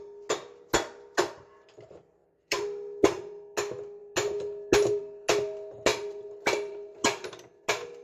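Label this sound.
hammer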